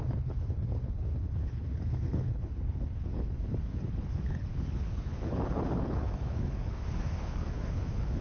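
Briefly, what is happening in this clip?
Sea waves breaking and washing over shoreline rocks, heavy wind buffeting the microphone. Surges of surf come several times.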